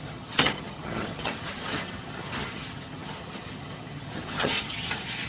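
Light handling noise of a small wooden model boat hull being worked by hand on a bench: a sharp click about two-thirds of half a second in, a few faint scrapes, then a quick cluster of clicks and taps near the end.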